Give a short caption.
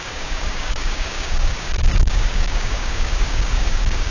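Wind buffeting the microphone: a loud rushing hiss with rumbling low gusts that swell and ease.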